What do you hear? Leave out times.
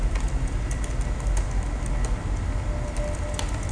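Typing on a computer keyboard: irregular key clicks over a low, steady hum.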